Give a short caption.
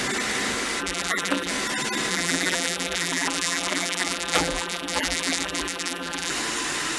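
iRobot Roomba 605 robot vacuum running on a hard wooden floor: the steady noise of its vacuum motor and spinning brushes, broken by a few short knocks.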